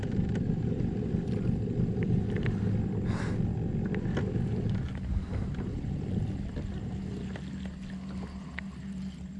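Bass boat's bow-mounted electric trolling motor running with a steady low hum and rumble, with a few light clicks from the baitcasting reel being worked.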